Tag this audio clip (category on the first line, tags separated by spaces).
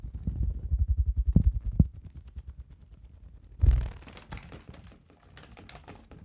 Sound effects > Animals
Mildura moth Rainmoth